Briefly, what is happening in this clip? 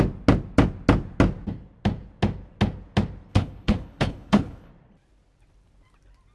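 Hammer blows driving nails into a wooden trim board.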